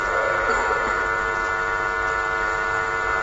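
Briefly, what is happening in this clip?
Steady electrical mains hum made up of several fixed tones, interference picked up in the audio feed.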